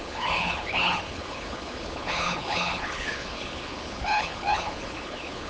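Duck quacking in three pairs of short calls, about two seconds apart, over a steady background hiss.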